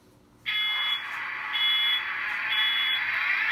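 Sound decoder of an HO-scale Athearn Ready-to-Roll GO Transit F59PHI model locomotive starting up, about two-thirds of a second in: a sudden steady rushing noise through the model's small speaker, with a high beep repeating about once a second.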